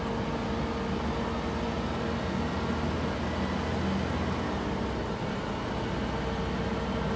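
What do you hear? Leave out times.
Engine of a 1998 Volvo Neobus 405GZ articulated city bus, heard from inside the cabin as the bus drives: a steady drone with a humming tone whose low rumble swells and eases with load.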